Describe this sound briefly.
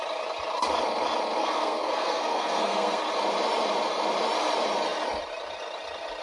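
Simulated truck engine sound from a GT Power RC sound module, played through its small speaker. It runs steadily and shifts in pitch a few times.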